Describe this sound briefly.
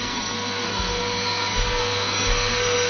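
Shop vacuum running steadily with a high motor whine as its hose sucks up fine sanding dust.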